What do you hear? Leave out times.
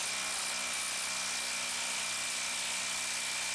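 Milwaukee 2850-20 M18 brushless 1/4-inch hex impact driver hammering steadily as it drives a long screw down into a log's end grain, running on a nearly drained 2 Ah battery.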